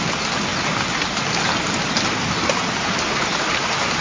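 Steady rain falling, a constant hiss sprinkled with small drop ticks.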